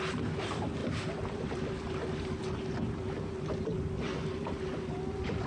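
A boat's motor running with a steady hum, under wind buffeting the microphone and short bursts of splashing water.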